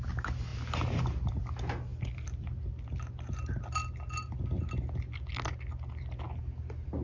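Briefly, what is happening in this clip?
A cat chewing and crunching dry kibble from a bowl: faint, irregular crunches and small clicks, a few of them louder.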